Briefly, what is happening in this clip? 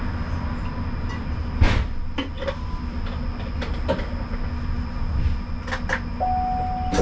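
Siemens Combino tram heard from the cab: a low steady rumble with scattered clicks and knocks.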